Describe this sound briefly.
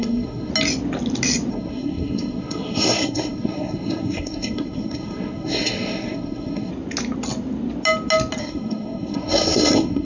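Metal fork clinking and scraping against a ceramic bowl while eating noodles. Sharp clinks come at irregular intervals, and some ring briefly.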